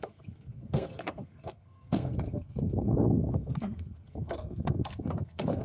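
Hard plastic snow blower housing being handled and worked at to free a stuck plastic piece: a series of sharp knocks and clacks with scraping and rattling between them.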